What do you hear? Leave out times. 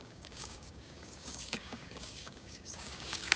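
Paper rustling and crinkling as the stiff, aged pages and tucked paper ephemera of a handmade junk journal are handled and turned. The rustles come in scattered bursts, with a few sharper crackles.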